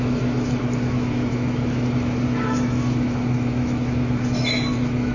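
A steady low hum, with a few faint squelches and drips about two and a half and four and a half seconds in as a lemon half is squeezed by hand, its juice dripping into a pan.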